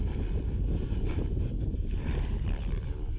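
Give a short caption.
Align T-Rex 550E electric RC helicopter flying.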